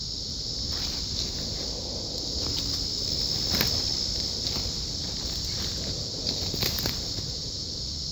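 Steady high-pitched insect chorus, with a few scattered rustles and snaps over it, the loudest about four seconds in.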